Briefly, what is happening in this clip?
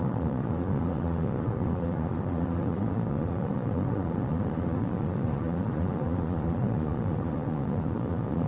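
Steady road noise of a car driving: tyre rumble and engine noise holding an even level throughout.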